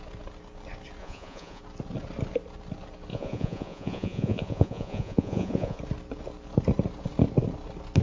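Footsteps and handling bumps on a stage, picked up by open microphones: irregular low thumps and knocks, busier in the second half and clustered near the end, over a steady low hum from the sound system.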